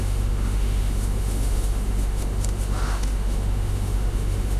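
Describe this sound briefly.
A steady low motor hum with scattered light clicks and taps.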